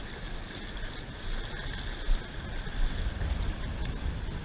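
Wind rumbling and gusting on the microphone over the steady wash of light surf on a flat sand beach, with a faint steady whine running through it.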